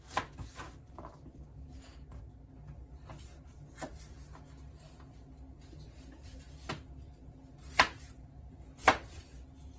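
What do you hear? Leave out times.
Kitchen knife chopping through potatoes and knocking on a plastic cutting board: about nine separate sharp chops, irregularly spaced.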